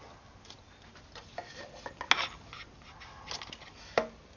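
Light clicks and taps of a carbon seatpost being handled and slid up inside a Brompton folding bike's seat tube, the sharpest click a little past two seconds in and another about four seconds in.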